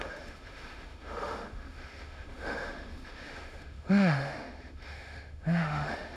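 A mountain biker breathing hard while pedalling: soft breaths about once a second, then two louder, voiced exhales that fall in pitch, one in the middle and one toward the end.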